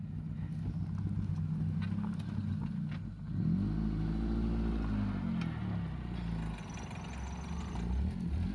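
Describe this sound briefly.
A vehicle engine working hard, its revs rising and falling.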